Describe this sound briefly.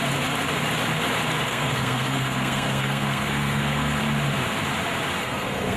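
Heavy rain pouring steadily onto a flooded street, a continuous hiss.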